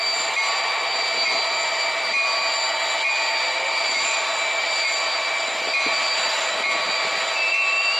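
Freight train led by a Union Pacific diesel locomotive rolling past at low speed, pulling out of the yard. A steady high-pitched whine and squeal runs throughout, with a light click about once a second.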